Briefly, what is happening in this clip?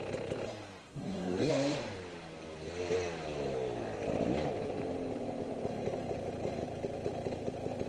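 Two-stroke enduro dirt bike revving in short rising bursts as it comes in.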